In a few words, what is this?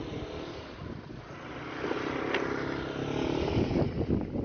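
vehicle engine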